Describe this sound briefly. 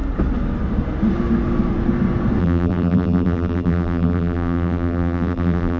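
Steady low rumble of road and tyre noise from a car driving at speed, with a few brief knocks.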